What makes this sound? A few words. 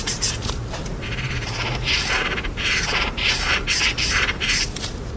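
marker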